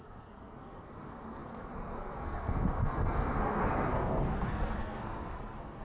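A car passing on the street: a rushing noise that swells to its loudest about two and a half to three and a half seconds in and then fades away.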